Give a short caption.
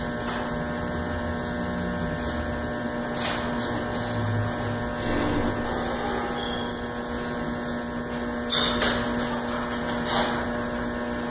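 Steady electrical hum made of several constant tones, with a few faint clicks and knocks.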